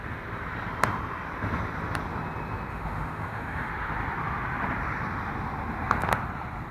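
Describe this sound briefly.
Radio-controlled model airplane flying over the field.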